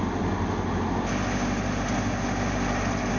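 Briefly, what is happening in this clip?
Tractor-driven wheat thresher running steadily while threshing: the New Holland Fiat 640's diesel engine under load powering the thresher drum through belts, a constant mechanical drone.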